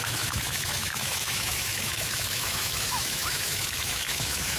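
Splash pad water jets spraying, the water pattering down onto the wet pad surface in a steady, rain-like hiss.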